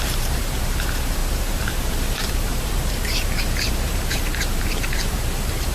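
Raccoon munching food: faint, crisp, irregular crunching clicks over a low steady hiss, busiest in the middle, with a sharper crunch about two seconds in.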